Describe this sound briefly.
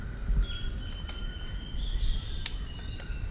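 Tropical forest ambience.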